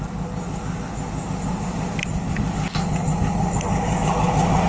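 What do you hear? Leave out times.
ALCO-type WDM-3 diesel locomotive approaching, its engine's low, steady rumble growing gradually louder, with a few sharp clicks along the way.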